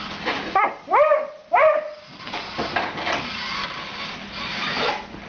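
Beagle barking at a remote-control truck: three loud, rising-then-falling barks in quick succession about half a second in, with a few fainter ones later.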